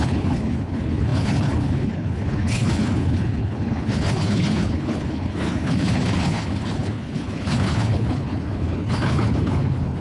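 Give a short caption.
Double-stack intermodal well cars of a freight train rolling past.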